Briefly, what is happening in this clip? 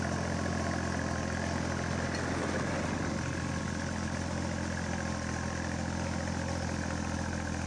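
Iseki 3510 tractor's diesel engine running steadily under load as it drags a leveling board through flooded paddy mud on cage wheels.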